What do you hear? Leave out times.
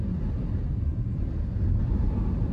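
A car being driven, with a steady low rumble of engine and road noise.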